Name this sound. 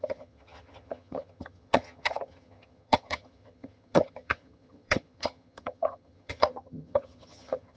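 knocking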